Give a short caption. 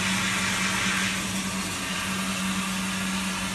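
A 500 W fiber laser cutting machine cutting sheet metal.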